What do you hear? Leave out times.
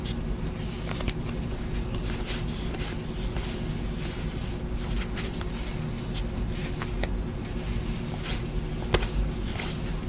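Topps Heritage baseball cards handled and flipped through one by one, giving many quick, irregular light swishes and clicks of card stock over a steady low hum.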